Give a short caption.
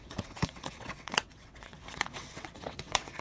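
Thin origami paper crinkling and rustling in a dense run of small, irregular crackles as hands fold and collapse a heavily creased model.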